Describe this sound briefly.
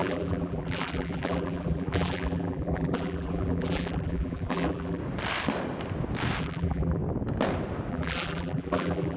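Aerial fireworks display.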